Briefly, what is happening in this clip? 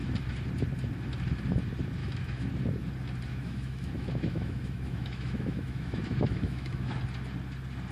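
Deutz Agroplus 70 tractor engine running steadily, driving a New Holland 274 small square baler that knocks and clatters irregularly as it bales hay.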